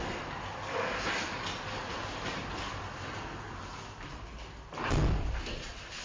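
Rustling and shuffling movement noise, with a loud, low thump about four and a half seconds in.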